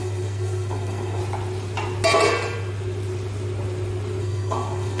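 A wooden spatula stirring thick chutney in a kadai, then one loud metallic clank with a short ring about two seconds in as the pan's stainless steel lid is handled. A steady low hum runs underneath.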